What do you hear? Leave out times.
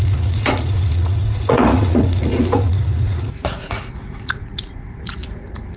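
A spoon stirring and scooping a thick mutton stew in a pan: soft wet squelches and light clicks.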